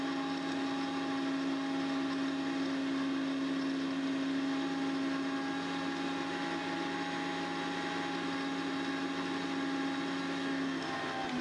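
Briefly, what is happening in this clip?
Electric mixer grinder with a steel jar running.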